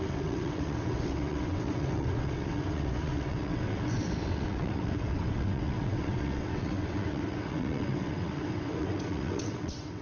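A revolving gas-fired bread oven running, its burner and turning drive giving a steady rushing noise with a constant low hum. A few sharp clicks come near the end.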